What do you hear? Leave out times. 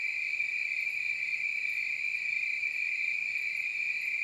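A chorus of crickets trilling steadily and without a break, high-pitched and even in level throughout.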